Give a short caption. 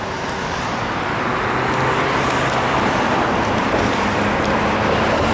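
Street traffic.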